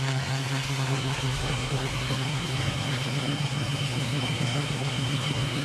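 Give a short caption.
Multirotor drone's propellers and motors buzzing steadily as it hovers and turns.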